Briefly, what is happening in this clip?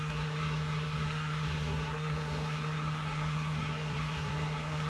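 A cesspool pumping truck runs steadily with an even, engine-like hum.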